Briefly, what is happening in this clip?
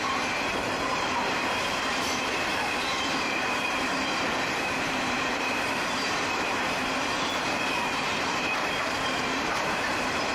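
Long rake of freight hopper wagons rolling past at speed: a steady wheel-on-rail rumble, with a thin, steady high-pitched tone over it.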